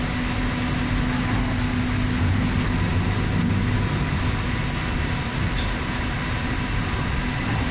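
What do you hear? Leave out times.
Cylinder flanging machine forming the rim of a large stainless-steel shell.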